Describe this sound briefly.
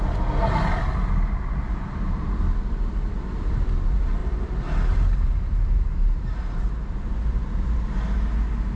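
Car driving through town streets: a steady low rumble of engine and tyres on the road. A few passing vehicles swell up and fade.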